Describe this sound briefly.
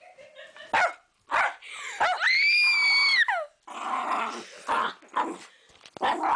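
Small dog snarling, growling and barking in frantic bursts.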